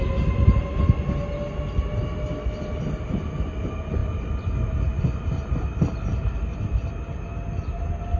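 SJ X2000 electric train pulling away and speeding up: a motor whine that rises slowly in pitch and fades out near the end, over a low rumble of wheels on rail with scattered clicks.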